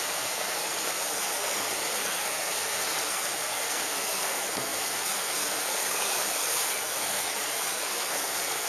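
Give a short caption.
Whitewater rapids rushing steadily.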